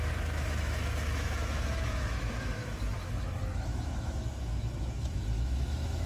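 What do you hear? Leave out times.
Diesel engines of a dump truck and a small crawler bulldozer running steadily as dirt is dumped and pushed.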